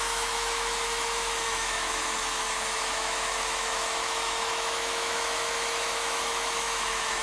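An Interskol DU-750ER electric drill, serving as the motor of a homemade drum sander, running steadily at full speed with an even whine as it spins the sanding drum.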